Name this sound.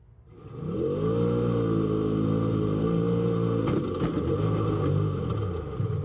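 race car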